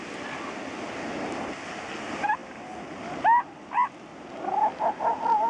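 Steady wash of surf, with short rising yelps from young northern elephant seals starting about halfway through, the loudest about three and a half seconds in, then a quick string of wavering calls near the end.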